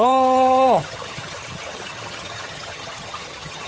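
A loud, drawn-out exclamation "Ohh" lasting about a second near the start, then the steady rush of a shallow rocky stream.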